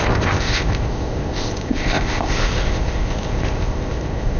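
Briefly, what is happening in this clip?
Indoor room tone.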